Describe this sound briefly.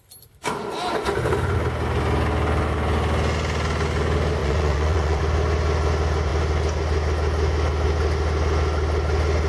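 Compact tractor's engine started with the key.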